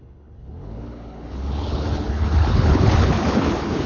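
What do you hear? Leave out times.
Car driving through a shallow, gravel-bottomed river.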